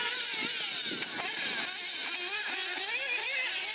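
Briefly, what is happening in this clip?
Two nitro RC buggies' small glow-fuel engines racing, their pitch rising and falling constantly as the throttle is worked.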